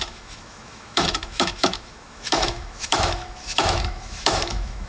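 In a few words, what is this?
mallet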